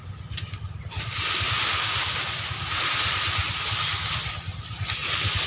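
Leafy branches and grass rustling and swishing as they are gathered and dragged by hand. The rustling starts about a second in and comes in waves.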